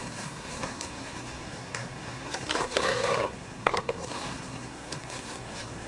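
Crispy breaded crust of a deep-fried croquette crackling and crunching as it is broken open, loudest a little before halfway through, followed by a few sharp cracks.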